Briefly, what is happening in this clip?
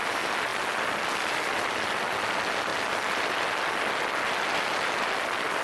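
Small quadcopter drone's motors and propellers whining in flight, the pitch wavering and gliding as the motor speeds change.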